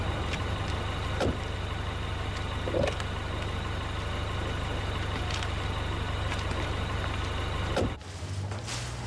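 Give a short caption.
A car engine running at low speed as the car comes along the street.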